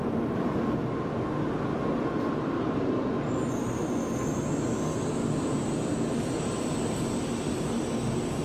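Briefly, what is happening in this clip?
Tokaido Shinkansen N700A train running alongside a station platform and slowing, a steady loud rush of wheels and air.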